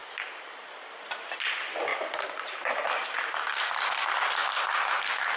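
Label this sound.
applause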